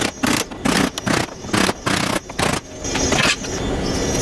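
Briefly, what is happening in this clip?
Hand hammer striking the aluminium (Birmabright) body panels of a Land Rover Series 2a.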